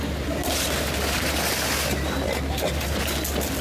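Leafy castor oil plants rustling as they are pulled up by hand, with a few short snaps of stalks breaking.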